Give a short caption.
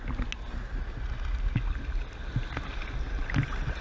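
Shallow, wavy seawater sloshing and lapping around a camera held at the surface.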